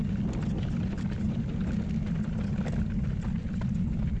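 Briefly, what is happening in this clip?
Wind noise buffeting a ride-along camera's microphone, with the clatter and rattle of a mountain bike and its tyres running over granite rock on a fast descent.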